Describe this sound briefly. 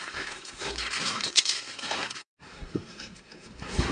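Hand work on a mini excavator's panels.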